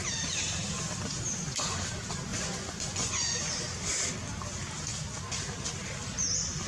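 Short high-pitched animal squeaks in a few brief series, among several sharp taps and rustles, over a low steady hum.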